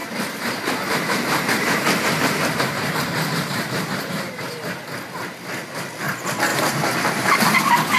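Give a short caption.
A small steel family roller coaster train rolling and rattling along its track.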